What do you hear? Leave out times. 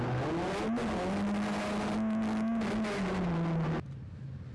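Competition car's engine at full throttle, heard from inside the car, its pitch climbing and dropping back with each gear change.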